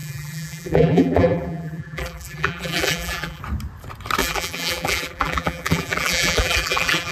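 A bar of soap is knocked down onto a table twice in quick succession, then a soap bar's paper wrapper is handled and torn open, with crinkling, rustling and sharp paper snaps that are loudest near the end.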